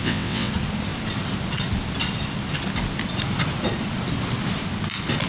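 Sparse clinks and ticks of cutlery and dishes from a room of diners at lunch, over a steady low hum, with a few sharper clicks near the end.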